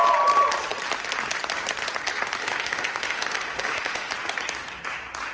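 Audience applauding, with a few cheering voices in the first second; the clapping thins out and dies away near the end.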